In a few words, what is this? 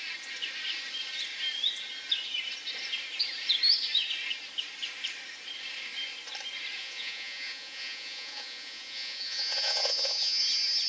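birds and insects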